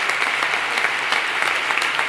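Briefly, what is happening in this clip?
A large audience applauding steadily.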